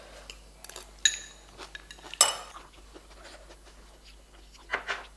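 Metal spoons clinking against ceramic bowls during a meal: two sharp ringing clinks about a second apart, the second the loudest, with lighter taps between.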